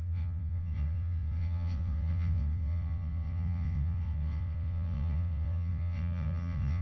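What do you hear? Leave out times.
Honda Talon 1000 side-by-side's engine running at a steady pace as it drives down a rough dirt trail, with a few brief knocks and rattles from the bumpy ground.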